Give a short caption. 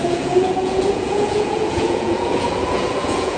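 Chichibu Railway electric train pulling away from the platform.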